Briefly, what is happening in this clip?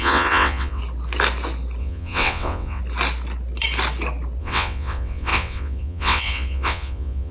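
Close-up eating sounds of ramyun noodles and crunchy kimchi.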